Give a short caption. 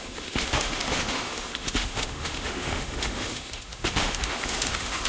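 Mountain bike descending a dirt and gravel trail.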